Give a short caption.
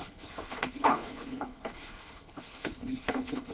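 Hens clucking on and off, mixed with light clicks and taps of a long thin wooden rolling pin on a wooden board as flatbread dough is rolled out.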